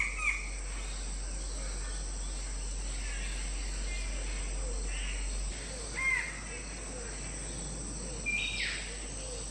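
Rainforest ambience: a steady high insect drone with scattered bird calls. A quick run of repeated chirps stops just after the start, a short call comes about five and a half seconds in, and a louder call sweeps up about eight and a half seconds in.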